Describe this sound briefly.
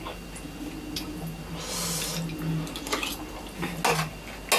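A metal spoon clinking and scraping against metal plates of rice during eating.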